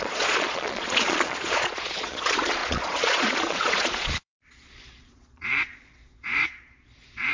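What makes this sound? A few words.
duck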